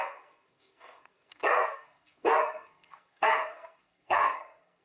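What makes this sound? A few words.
dog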